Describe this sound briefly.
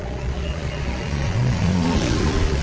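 Road traffic passing close by on a highway: a steady rush of engine and tyre noise.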